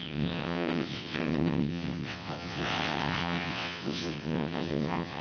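Kayak being paddled: the paddle blades dip and splash in the water in repeated strokes, with a few short sharp knocks.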